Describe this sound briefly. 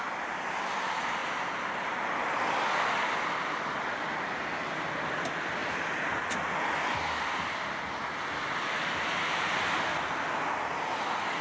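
Scania fire tanker's diesel engine running as it pulls away, with street noise.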